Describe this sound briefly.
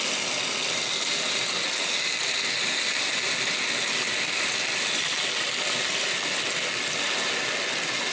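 Marinated chicken pieces sizzling in hot oil in a kadai.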